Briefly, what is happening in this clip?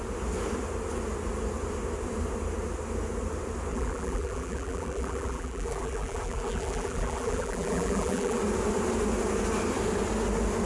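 Large mass of honeybees buzzing as they crawl up a wooden ramp into a hive entrance after being shaken out.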